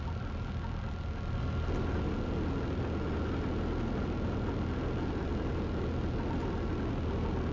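Zenith CH 750 Cruzer light aircraft's engine and propeller running steadily at low power while the plane taxis. About one and a half seconds in, the sound gets slightly louder, with more rushing noise over the drone.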